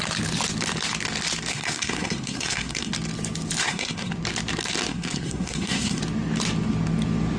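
Wrapper of a Topps Stadium Club baseball card pack crinkling and tearing as it is ripped open by hand and the cards are slid out. The crackles come quick and irregular and stop about six and a half seconds in, over a steady low hum.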